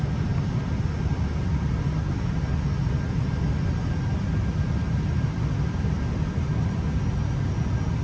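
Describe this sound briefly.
Airbus A320 cockpit noise in flight: a steady low rumble of airflow and engines, with a few faint steady whines above it.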